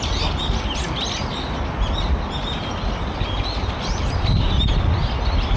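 Many small birds chirping at once, a dense run of short, high, rapid calls, over a low rumble of wind on the microphone that bumps up a few times about four seconds in.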